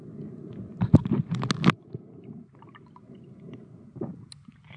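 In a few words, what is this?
water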